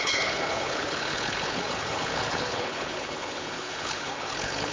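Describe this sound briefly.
Tractor engine running in shallow surf.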